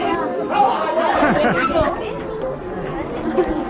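Many voices of children and adults chattering over one another in a large room, with no single speaker standing out.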